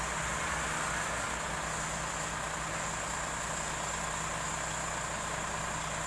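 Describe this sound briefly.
Diesel engine of a container prime mover idling steadily with a constant low hum.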